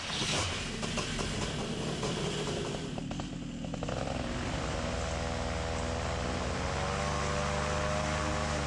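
The engine of a home-made inflatable speed boat running hard as the boat speeds along. A rushing noise fills the first few seconds; after that the engine holds a steady note, which climbs a little in pitch about seven seconds in.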